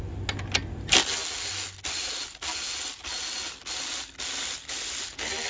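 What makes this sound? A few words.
electric ratchet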